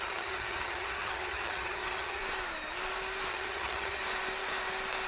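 Cordless drill with a paddle mixer running steadily, stirring smoothing paste in a small plastic tub. Its whine dips briefly in pitch about two and a half seconds in, as the motor slows under load.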